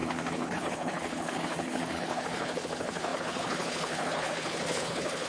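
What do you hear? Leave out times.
Light skid-mounted helicopter running on the ground, with a steady engine hum under a fast, even beat of its turning rotor blades.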